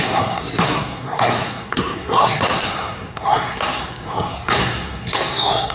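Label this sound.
badminton racket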